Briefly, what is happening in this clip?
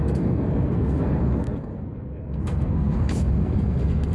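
Steady low drone of jet engines and airflow heard inside the cabin of an Airbus A319 airliner in descent.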